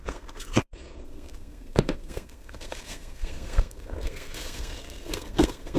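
Close-up crunching of someone biting and chewing shaved ice, dense crackly crunches. About a second in there is a brief break, then spoon scrapes and bites into crumbly, powder-coated ice, with several louder crunches.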